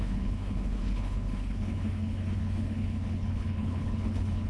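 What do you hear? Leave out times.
Chevy II Nova's 406 V8 with a solid mechanical cam, heard from inside the cabin while driving at street speed: a steady, deep rumble.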